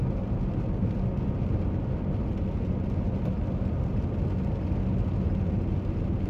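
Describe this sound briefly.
Car cabin noise while driving on a wet highway in rain: steady tyre hiss and road rumble with a low engine hum.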